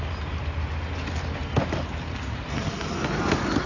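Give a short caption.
A small car rolling slowly along a concrete road, a low steady rumble with scattered clicks and a few sharp knocks.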